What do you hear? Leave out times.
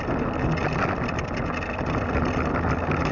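Blokart land yacht rolling along asphalt under sail: a steady rumble from its small wheels on the rough tarmac and the rattle of the frame, mixed with wind rushing over the kart-mounted microphone.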